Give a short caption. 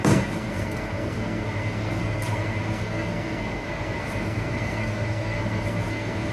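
Spatula and stainless steel mixing bowl knocking and scraping as pastry dough is tipped out onto a steel counter.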